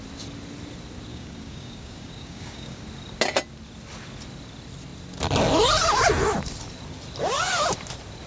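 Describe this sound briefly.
Steady insect hum over forest background noise.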